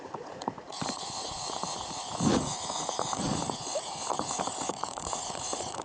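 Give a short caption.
Fly reel's click-and-pawl drag ratcheting as a hooked Atlantic salmon pulls line off and the angler reels in. It comes in stretches of fast clicking with short breaks between them.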